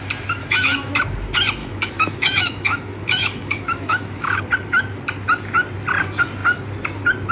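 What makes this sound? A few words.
cockatiel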